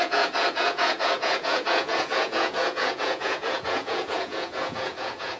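Spirit box, a radio that scans rapidly through stations, sweeping through frequencies: a steady rhythmic chop of static, about eight bursts a second. No voices come through.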